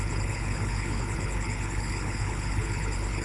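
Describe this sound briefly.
Heavy diesel engine of railway recovery machinery idling, a steady low hum with no change in pace.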